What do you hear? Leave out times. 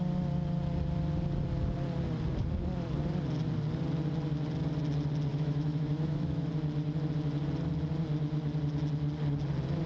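Quadcopter drone's electric motors and propellers humming steadily.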